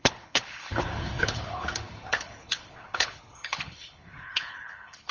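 Irregular sharp clicks and taps of turmeric-coated mackerel pieces and steel dishes being handled.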